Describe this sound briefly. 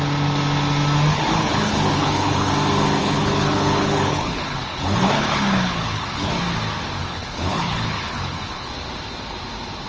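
Toyota GT86's flat-four boxer engine, fitted with an unequal-length header and one catalyst removed, running under load on a hub dyno. The revs climb and hold steady several times.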